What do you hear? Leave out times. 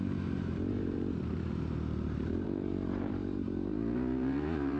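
Four-stroke Honda CRF motocross bike engine under hard riding, heard close from the bike itself, its pitch climbing and dropping again and again as the throttle is opened and chopped through the corners and gear changes.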